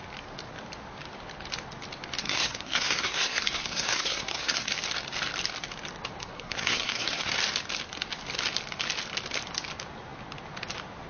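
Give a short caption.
Clear plastic bags around cables crinkling and rustling as they are handled, in irregular bursts with short quieter pauses between.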